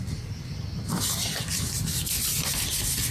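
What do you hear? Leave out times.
Metal utensils scraping and clicking against a stainless steel bowl while mashing tofu.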